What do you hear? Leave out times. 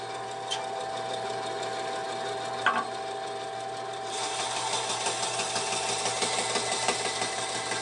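Craftsman 10-inch direct-drive three-wheel bandsaw running with a steady motor hum, cutting a piece of thin wood stock.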